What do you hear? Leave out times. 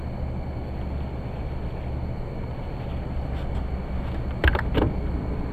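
Fishing rod and reel being worked on a spinnerbait retrieve over a steady low hum.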